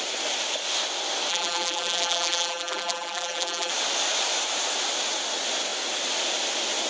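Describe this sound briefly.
Surf washing onto a sandy beach.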